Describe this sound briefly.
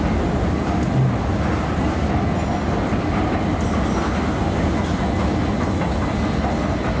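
Escalator running steadily, a continuous low mechanical rumble.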